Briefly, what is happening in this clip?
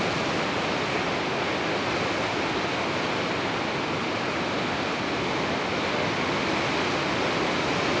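Ocean surf, a steady, even rushing roar with no breaks or separate crashes.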